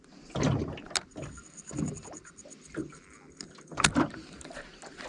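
Small-ripple water slapping against the hull of a drifting boat, with irregular knocks and slaps, the loudest a little after three and a half seconds in.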